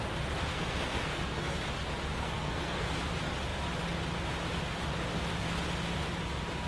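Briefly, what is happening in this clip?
Car ferry Coruisk's engines and propulsion running steadily as it manoeuvres away from the berth: a low, even drone under a loud rush of churned water and wind.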